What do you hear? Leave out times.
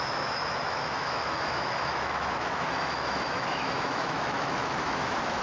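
Steady, even rushing background noise.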